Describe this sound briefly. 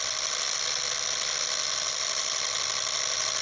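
Film projector running: a steady, unchanging mechanical whirr of the motor and film transport.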